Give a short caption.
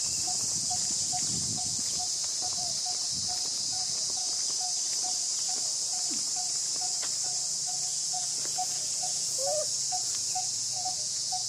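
Insect chorus outdoors: a steady high buzz.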